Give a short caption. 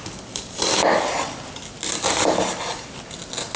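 Chef's knife slicing into a halved onion on a cutting board, a crisp crunch as the blade goes through the onion layers, five strokes.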